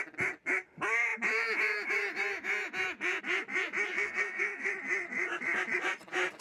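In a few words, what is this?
duck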